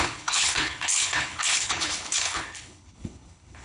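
Ratchet wrench on the crankshaft bolt of an Audi 2.0T engine, worked in short strokes about twice a second to turn the crank over by hand while lining up the timing and balance-shaft chain marks; the strokes stop a little over halfway through.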